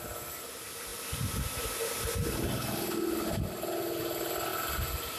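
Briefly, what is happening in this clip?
Vertical machining centre milling a pocket in a piston: steady machine sound with thin high tones, over irregular low rumbles and thumps.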